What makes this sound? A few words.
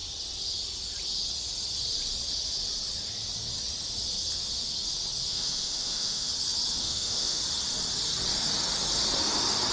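insects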